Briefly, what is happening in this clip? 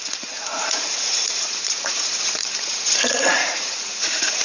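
Metal cookware being handled over a wood fire: a pot lid, ladle and steel bowl clinking and scraping, with sizzling and crackling from the fire under the pot.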